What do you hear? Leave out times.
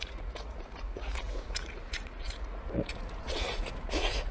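Close-up eating sounds of a large piece of roasted pork on the bone: irregular bites and wet chewing with crackly, crunchy clicks.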